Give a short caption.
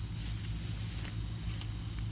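A steady high-pitched tone holds without a break over a constant low rumble, with a few faint rustles and clicks.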